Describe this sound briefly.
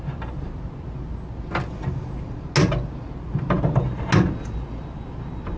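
Small sharp cutters snipping the tops off the clips that hold a PC motherboard in its metal case.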